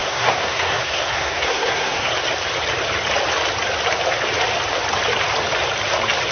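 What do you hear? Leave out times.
Steady sound of flowing water like a stream, unchanging throughout, serving as the audible bed of a subliminal audio program.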